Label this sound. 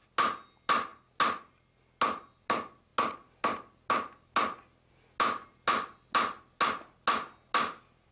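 blacksmith hammer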